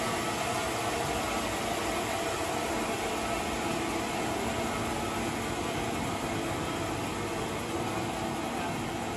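Sawmill machinery running steadily: an even hiss with a faint, constant hum that does not change.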